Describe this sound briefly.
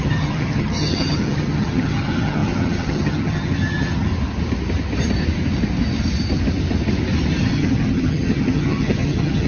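Freight train's intermodal cars rolling past close by: a continuous rumble of steel wheels on rail, with now and then a short, high wheel squeal.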